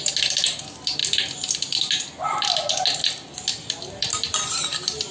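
Desi ghee poured from a steel bowl into a hot kadhai, crackling with scattered small pops and drips. About two seconds in, a short scrape of the steel bowl against the pan.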